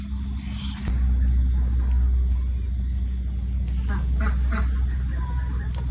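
Crickets chirping in a steady high-pitched chorus over a small wood fire burning under a clay pot, with a few crackles. A low rumble comes in about a second in.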